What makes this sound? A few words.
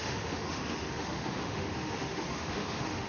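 freight train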